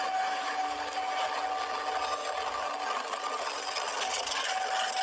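Motorised block-built toy train running over gritty dirt: a steady motor whine over a rough rubbing noise from the wheels.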